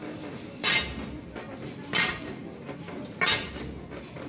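Sharp metallic clinks struck at an even, slow pace, one about every 1.3 seconds, four times, each ringing briefly.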